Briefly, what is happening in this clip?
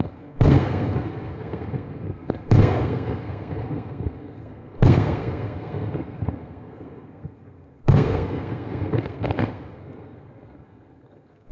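Fireworks display.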